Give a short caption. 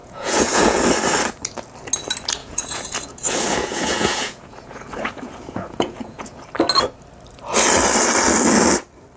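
Close-miked mouth sounds of eating instant ramen noodles.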